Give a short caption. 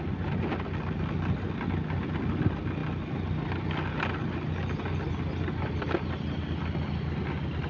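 Motorcycle engine running at a steady pitch while riding uphill, with road and wind noise over it.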